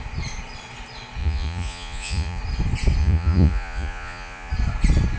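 Soft, faint chirps from a cockatiel, over repeated low bumps and rustling from the phone being handled close up.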